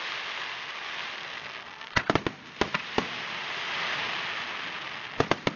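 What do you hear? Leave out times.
Aerial fireworks shells bursting.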